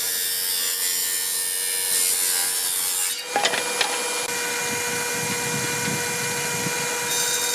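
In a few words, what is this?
table saw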